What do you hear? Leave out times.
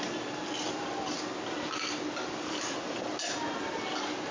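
Close-miked eating sounds: soft chewing and small mouth clicks from eating crinkle fries.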